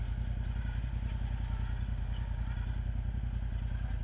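Side-by-side UTV engine idling steadily, a low even running hum with a fine regular pulse.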